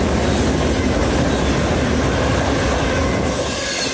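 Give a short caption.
A freight train of autorack cars passes close by at speed: a steady rolling clatter of steel wheels on rail, with high wavering wheel squeal over it. A deep rumble comes and goes several times.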